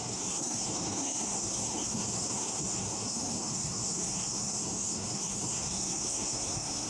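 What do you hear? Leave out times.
A steady, high-pitched insect chorus over a constant low rumble.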